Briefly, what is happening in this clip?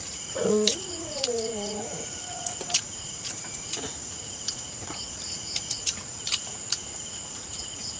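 Night insects chirping in a steady high drone, with scattered faint clicks.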